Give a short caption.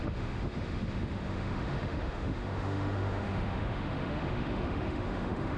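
A car driving along a road: the engine note slowly falls and rises with speed, over a steady rush of tyre and road noise.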